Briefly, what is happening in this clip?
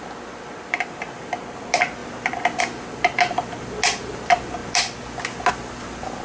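Flush cutters snipping protruding component leads off a circuit board, one lead after another: a long series of sharp clicks, irregularly spaced, sometimes two or three close together.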